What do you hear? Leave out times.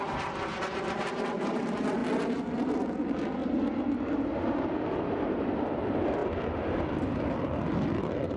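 Jet noise from a JASDF F-15J Eagle's twin turbofan engines as the fighter flies display maneuvers overhead.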